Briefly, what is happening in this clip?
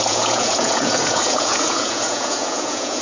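Mutton masala sizzling as it is sautéed in an open aluminium pressure cooker, a steady hiss with small scrapes and taps of a wooden spoon stirring against the pot.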